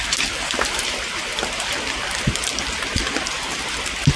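Light rain in the forest: a faint steady hiss with scattered drops ticking. A few soft low thumps, the loudest near the end.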